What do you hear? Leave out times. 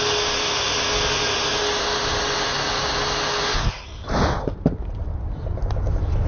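Electric drill with a step bit running steadily as it cuts into a cheap aluminium EOS-to-NEX lens adapter, holding one even pitch.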